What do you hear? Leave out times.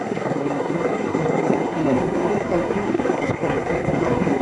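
V-22 Osprey tiltrotor's engines and rotors running, with wind on the microphone.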